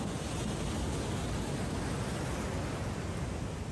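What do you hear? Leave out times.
Heavy king-tide surf: large waves breaking and washing ashore in a continuous rush that swells and ebbs, with wind buffeting the microphone.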